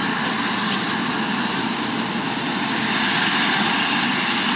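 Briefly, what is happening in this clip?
Claas Jaguar forage harvester and John Deere tractors running steadily under load as maize is chopped and blown into a trailer running alongside, a loud, even machine noise with a held engine hum.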